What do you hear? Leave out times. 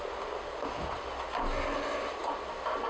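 Leather being hand-stitched: irregular sharp clicks and taps as a needle is pushed through punched stitching holes and the thread is drawn through, with soft rustling of thread and leather between.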